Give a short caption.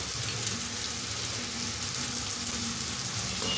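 Onions, green chillies and soaked chana dal frying steadily in oil in a metal pot, a continuous sizzle, with a few light clicks as brinjal slices are cut and dropped in.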